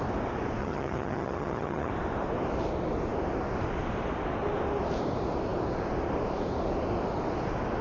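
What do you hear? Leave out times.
Steady rushing of water pouring through a dam's sluice gates, an even rumbling noise that does not change.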